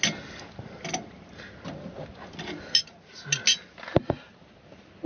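Metal clinks and taps of a wrench on the castle nut of a caravan's wheel hub, then a few sharp knocks about four and five seconds in as the brake drum is rocked by hand, the wheel bearing still having a little play.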